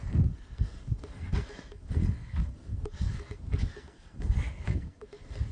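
Sneakered feet thudding on an exercise mat over a wooden floor during side-to-side squats, a steady rhythm of deep thuds about two a second.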